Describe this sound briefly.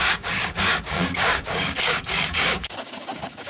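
Hand saw cutting across an ironbark log, bark and wood.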